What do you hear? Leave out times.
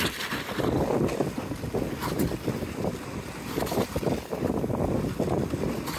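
Ski patrol rescue toboggan sliding over snow while towed by a skier, a continuous rushing scrape of the sled on the snow, with wind buffeting the microphone.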